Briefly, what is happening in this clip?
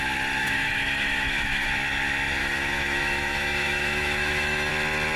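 Fantic TI sports moped's two-stroke engine running under way.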